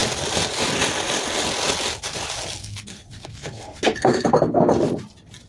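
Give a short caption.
Thin plastic bag crinkling and rustling as it is crumpled and dabbed onto wet spray paint to give it texture, in irregular spells.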